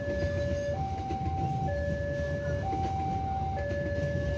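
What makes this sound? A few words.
level crossing alarm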